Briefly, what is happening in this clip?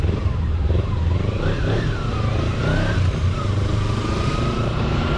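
Motorcycle engine running steadily under way.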